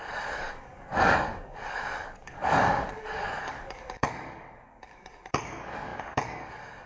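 Hard, gasping breaths about every second and a half, then four sharp cracks a second or so apart, fitting shots from a magfed paintball marker.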